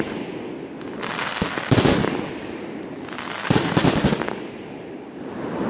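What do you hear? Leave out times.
Aerial fireworks display.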